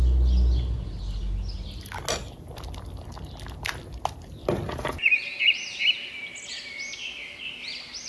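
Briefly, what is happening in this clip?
Bone-in lamb being chopped with a large knife on a wooden board.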